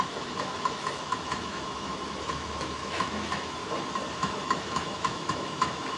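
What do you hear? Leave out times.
Wooden spoon stirring carp roe in a stainless steel bowl set over a pot of boiling water, with a steady hiss from the steaming water beneath.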